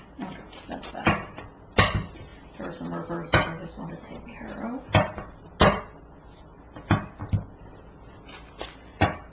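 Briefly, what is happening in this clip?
A tarot deck being shuffled by hand: irregular sharp taps and slaps of the cards.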